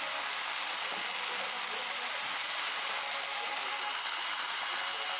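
Weak shortwave AM broadcast of Voice of Turkey on 5980 kHz received with an RTL-SDR: steady static hiss with a faint voice buried under it.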